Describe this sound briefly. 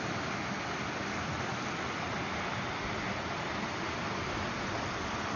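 Steady rushing of a mountain creek tumbling over small waterfalls and rocks.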